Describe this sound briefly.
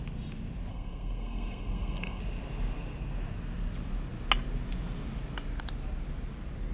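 A metal spoon clicking and tapping against a plastic bowl as food is scooped up: a handful of sharp clicks.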